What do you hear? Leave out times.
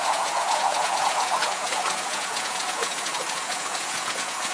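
7¼-inch gauge miniature train running along the track, with a steady running noise and many small clicks from the wheels on the rails.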